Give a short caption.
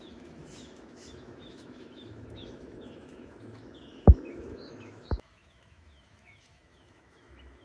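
Outdoor birds chirping, a string of short quick calls.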